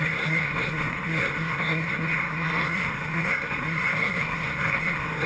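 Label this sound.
snowmobile engine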